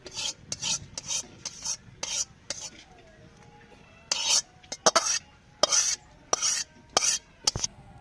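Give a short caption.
Metal spoon scraping and stirring in a stainless-steel bowl of spiced boiled eggs, in quick short strokes.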